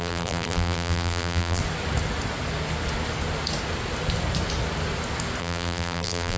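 Heavy rain falling steadily on a flooded baseball field and dugout, with scattered sharp ticks of nearby drops hitting close by.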